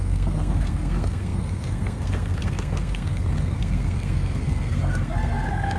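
Several cats chewing and tearing at raw chicken, with faint wet clicks, over a steady low rumble. About four and a half seconds in, a drawn-out animal call starts and runs almost to the end.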